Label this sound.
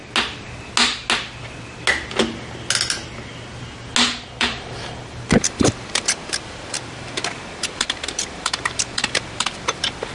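torque wrench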